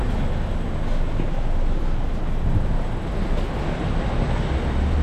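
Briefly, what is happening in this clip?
Steady wind noise on the microphone and road noise from a moving bicycle, with city traffic behind.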